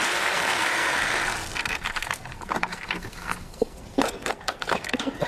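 Dry feed pellets poured into a plastic feed pan: a dense rushing rattle for about two seconds, then scattered clicks and knocks as the pellets settle and the pan is handled.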